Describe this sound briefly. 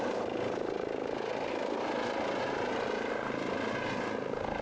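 Rescue helicopter lifting off and climbing away close by, its rotor and engines running steadily loud.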